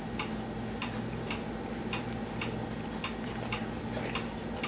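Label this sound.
ticking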